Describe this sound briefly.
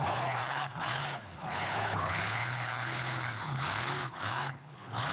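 Monster truck engine revving hard over and over, its pitch swinging up and down in quick repeated swells, with a couple of brief lulls.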